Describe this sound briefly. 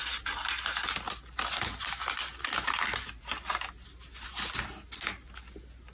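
Wax-paper wrapper of a 1972 O-Pee-Chee baseball card pack being peeled and torn open by hand.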